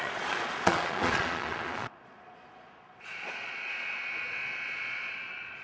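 Ice hockey rink sounds: loud, even rink noise with two sharp knocks about a second in, then a sudden drop, and from about three seconds a steady high tone that holds for about three seconds.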